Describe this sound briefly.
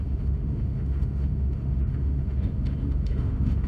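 Car engine and tyre noise heard from inside the cabin while driving: a steady low rumble.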